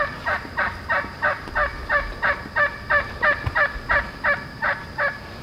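A long run of hen-turkey yelps, about eighteen notes at roughly three a second, each dropping in pitch, ending about five seconds in.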